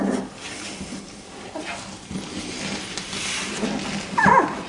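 Newborn puppies squeaking and whimpering as they nurse, with a couple of short, high wavering cries near the end.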